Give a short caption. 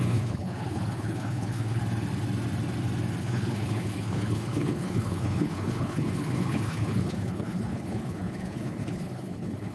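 Steady low rumble of a running vehicle engine.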